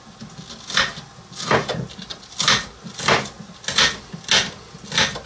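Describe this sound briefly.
Small knife slicing red onion into thin strips on a small wooden cutting board.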